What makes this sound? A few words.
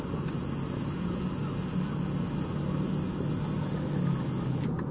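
zoom motor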